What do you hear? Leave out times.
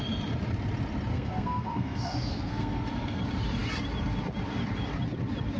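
Car engine and road noise heard from inside the cabin at highway speed, a steady low rumble.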